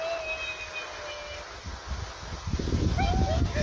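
A thin, high-pitched squeaky call held for about a second and a half with a slight waver, then two short squeaks a little after three seconds in. Low rumbling noise runs under the squeaks near the end.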